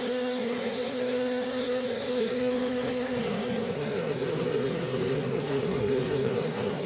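2007 Haas VF-6/40 vertical machining center's 40-taper spindle running free at about 15,000 rpm under light load, giving a steady high whine over a hum.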